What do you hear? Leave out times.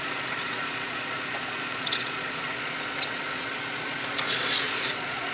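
Metal fork clicking and scraping against a bowl of food while eating: a few short, sharp clicks spread out.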